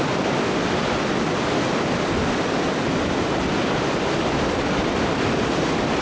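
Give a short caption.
Rough sea surf and wind: a steady rushing noise.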